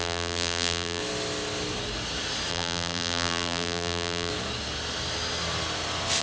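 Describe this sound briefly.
Leaf blower running steadily, its pitch dropping and rising again a few times as it is throttled, with a thin high whine on top.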